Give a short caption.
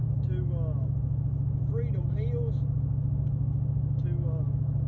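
Car driving at night, heard from inside the cabin.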